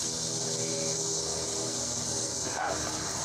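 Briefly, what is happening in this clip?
Steady high-pitched chorus of woodland insects, with people walking on leaf litter.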